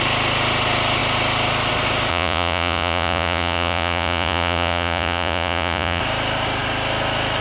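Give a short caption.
A 5 hp lawnmower engine running steadily on wood gas while driving a 12-volt alternator.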